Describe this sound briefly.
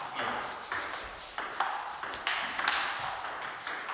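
Table tennis ball clicking back and forth off the bats and table in a rally, a string of short, sharp ticks, with voices talking in the hall behind.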